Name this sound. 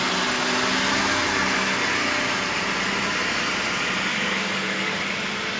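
vehicle horn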